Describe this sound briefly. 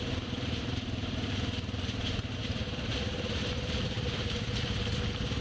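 ATV engine running at a steady, even pitch throughout.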